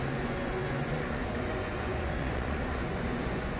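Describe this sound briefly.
Steady room noise, a low hum with a hiss over it, with faint low tones drifting in and out.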